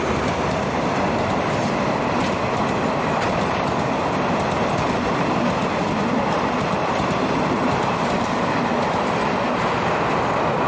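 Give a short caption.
Alsthom diesel-electric locomotive, re-engined with an MTU 16V 4000, hauling a passenger train.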